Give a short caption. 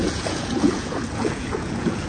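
Water sloshing and splashing as people wade through a shallow pool, with a couple of sharper splashes, over wind buffeting the microphone.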